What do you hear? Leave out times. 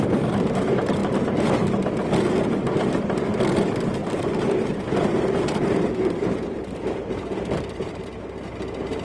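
Cockpit noise of a light aircraft's engine and propeller running while it rolls and taxis on a grass strip, with a steady hum and a rough rumble and rattle from the wheels over the grass.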